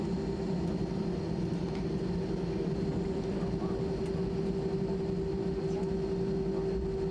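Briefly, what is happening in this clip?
Cabin noise of an Airbus A320-216 on the ground, heard from a seat over the wing: its CFM56 jet engines run at low taxi thrust.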